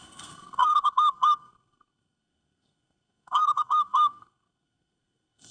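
Zebra dove (perkutut) cooing: two phrases, each a quick run of four hooked, rolling notes, the first about half a second in and the second about three and a half seconds in. A soft hiss comes before the first phrase and again near the end.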